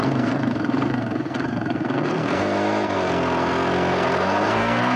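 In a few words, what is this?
motorcycle engine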